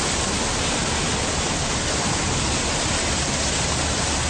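Steady rushing wash of small lake waves breaking on a sandy shore, with a low rumble underneath.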